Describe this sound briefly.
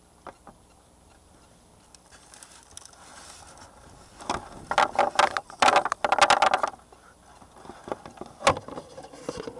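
Scattered knocks and rattles from the bait boat being handled.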